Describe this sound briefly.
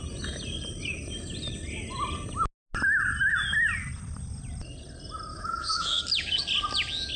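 Birds chirping and singing in short, repeated phrases over a steady high-pitched hiss.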